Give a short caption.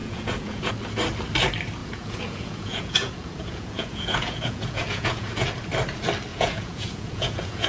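Knife cutting and scraping through a jackfruit's fibrous flesh and rind: a run of irregular rasps and small clicks.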